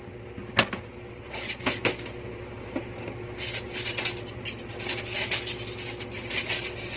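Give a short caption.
Metal pots, a wok and lids knocking and clattering in a stainless steel sink during hand dishwashing, in irregular clanks with busier stretches of scrubbing and handling, over a faint steady hum.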